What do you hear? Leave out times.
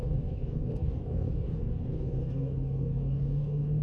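The V8 engine of a V8-swapped Mazda Miata driving on the road, heard from inside the cabin over steady road rumble.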